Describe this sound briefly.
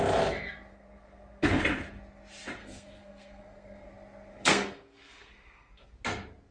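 Tyre-changing machine mounting a tyre on an alloy wheel: the turntable motor hums in spells while the tyre works over the rim, with quick runs of sharp hissing bursts and metal clunks and knocks from the machine's arm and head.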